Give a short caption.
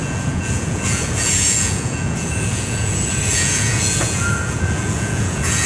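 Freight train cars rolling through a grade crossing with a steady, heavy rumble of wheels on rail.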